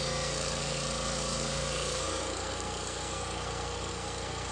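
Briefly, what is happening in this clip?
Gas engine of a Norwood HD36 bandsaw mill running steadily.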